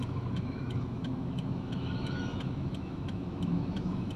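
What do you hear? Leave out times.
Taxi cabin: low, steady engine and road rumble.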